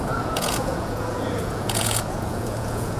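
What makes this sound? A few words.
camera shutter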